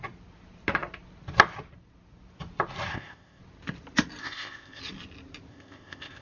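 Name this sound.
knife chopping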